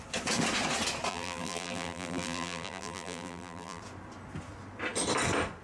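Rustling and knocking as a padded grill carry bag with metal grates inside is handled, dense for the first two seconds or so, then a short burst of noise a little after five seconds.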